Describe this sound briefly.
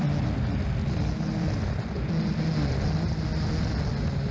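Rally car engine running at fairly steady revs.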